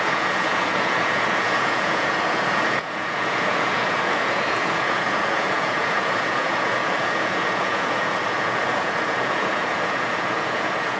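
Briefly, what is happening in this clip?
Cockpit noise of a Cessna Citation XLS twin-turbofan jet during the landing.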